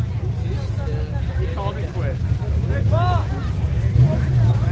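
Jeep Wrangler's engine running with a steady low rumble while the Jeep sits stuck in deep mud, with people's voices and shouts over it, one loud call about three seconds in.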